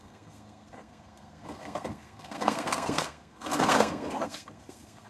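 Hands rummaging through hard chunks of feed in a plastic basin: several bursts of scraping and clattering about a second apart, after a quiet start.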